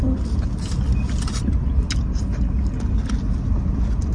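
Steady low rumble of a car idling, heard from inside the cabin, with scattered short clicks and rustles of food being handled.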